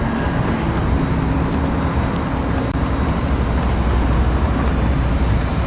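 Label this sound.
outdoor ambience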